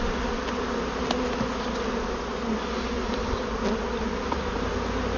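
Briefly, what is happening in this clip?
Many honeybees from a freshly installed package buzzing around an open hive: a steady, dense hum, with a few faint clicks.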